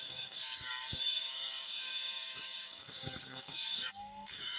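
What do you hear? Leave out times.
Small electric motor fitted with a green abrasive disc, whining as it spins and grinding a steel bar.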